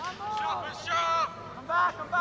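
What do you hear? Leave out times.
Shouted calls from players on a soccer field, voices rising and falling in pitch, with several sharp knocks between them.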